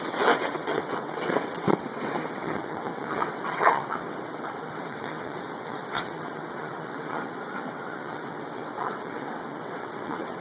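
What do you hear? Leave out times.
Two dogs playing in deep snow.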